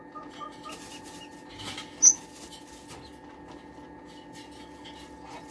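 Baby chicks in a brooder: a few soft peeps near the start and one short, sharp, high chirp a little after one and a half seconds in, with faint scattered pecking and scratching clicks, over a steady hum.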